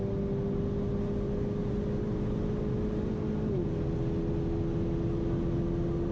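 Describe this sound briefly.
Mercedes-AMG A45's 2.0-litre turbocharged four-cylinder engine under full-throttle acceleration from a standstill to about 240 km/h, heard from inside the cabin. The engine pitch climbs in each gear and drops at five quick upshifts.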